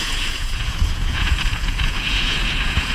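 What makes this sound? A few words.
snowboard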